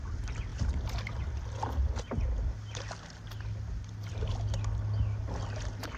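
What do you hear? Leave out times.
Kayak paddle strokes splashing and water lapping against the kayak's hull, over a low wind rumble on the microphone.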